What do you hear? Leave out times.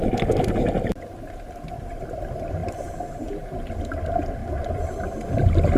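Muffled underwater rumbling and gurgling of scuba divers' exhaled regulator bubbles.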